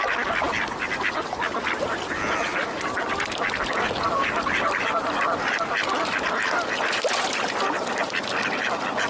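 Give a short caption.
A flock of waterfowl calling over one another: a dense, unbroken chorus of many short, overlapping calls.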